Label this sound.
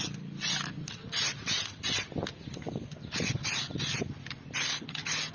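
spray can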